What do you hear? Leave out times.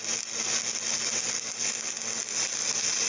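Shielded metal arc (stick) welding with a Lincoln Excalibur 7018 electrode, running a horizontal stringer bead: a steady, even crackling sizzle of the arc, with a steady low hum beneath it.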